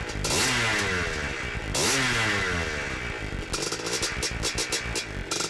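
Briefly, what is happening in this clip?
1981 Maico 250 reed-valve two-stroke dirt bike engine being revved again and again in quick throttle blips, the pitch climbing and dropping back each time.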